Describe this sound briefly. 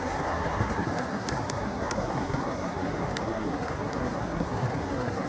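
Steady low rumble of idling and passing vehicle engines, with a few faint ticks.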